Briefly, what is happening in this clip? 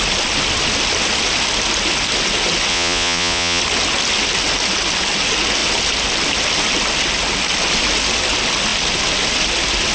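Steady rushing and babbling of a small stream's flowing water, an even unbroken wash of sound.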